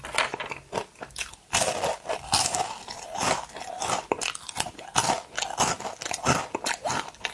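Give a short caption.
Close-miked crunchy bites and chewing of okra, a quick irregular run of sharp crunches with short pauses.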